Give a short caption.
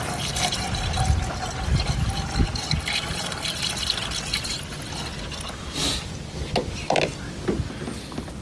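Antifreeze poured from a plastic gallon jug through a funnel into an engine's coolant reservoir.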